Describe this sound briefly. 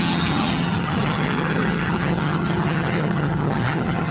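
Supermarine Spitfire Mk Vb's Rolls-Royce Merlin V12 engine and propeller droning through a fly-past, the pitch falling steadily as the aircraft passes and draws away.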